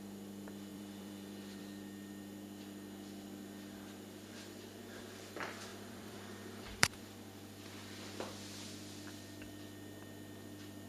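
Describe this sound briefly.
Steady low hum with a few short clicks and knocks.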